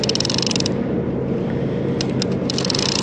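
Okuma Komodo baitcasting reel clicking rapidly in two bursts of about a second each, as a hooked catfish pulls line off against the drag.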